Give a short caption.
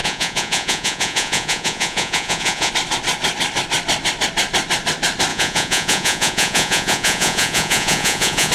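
Two steam locomotives, Sierra Railway No. 28 and M.C.R.R. No. 18, double-heading a passenger train past at close range, their exhaust chuffing in a rapid, even beat.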